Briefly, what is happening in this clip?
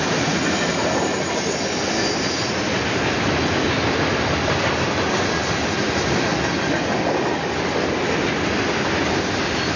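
Norfolk Southern mixed freight train rolling past at close range: a loud, steady rumble of steel wheels on the rails with occasional sharp clicks from the cars.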